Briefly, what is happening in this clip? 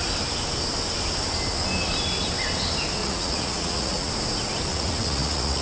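Steady high-pitched drone of forest insects, with short scattered bird chirps over it.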